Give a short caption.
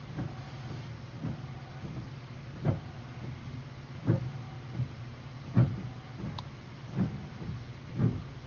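1989 Heidelberg MOVP sheetfed offset press running slowly.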